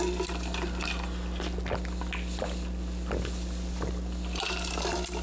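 A person drinking water from a tumbler: small gulps, swallows and mouth clicks, with a short breathy noise near the end as the cup comes down.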